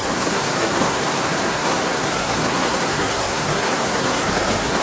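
Small mountain creek running steadily over rocks, an even rushing wash of water from a riffle spilling into a pool.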